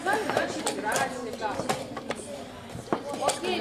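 Chatter of children's voices around a chess hall, with several scattered sharp clicks of wooden chess pieces being set down and chess clock buttons being pressed; the loudest click comes about three seconds in.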